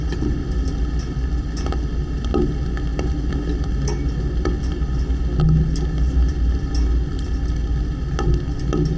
Utena, Lithuania, pipe and rain
small omni microphones inside some pipe (light pole laying on the ground)...it's raining...